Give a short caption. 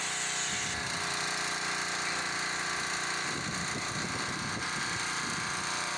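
Pressure washer's small gas engine running steadily, with the hiss of the high-pressure water spray hitting the truck.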